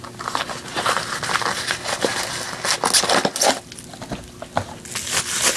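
Packing wrap crinkling and tearing as it is pulled off a wrapped item, in irregular handling noises, loudest about three seconds in with a brief lull a second later.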